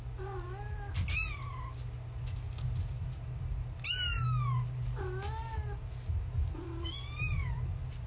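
Four-week-old kittens mewing: about six calls, some high-pitched and falling, others lower and shorter, the loudest about three and a half seconds in. A low steady hum runs underneath.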